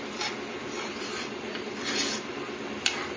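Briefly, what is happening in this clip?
Metal spoon scraping and clicking against a nonstick frying pan as a thick coconut-and-sugar candy mixture is stirred, with about ten short scrapes and knocks at irregular intervals. A steady low hum runs underneath.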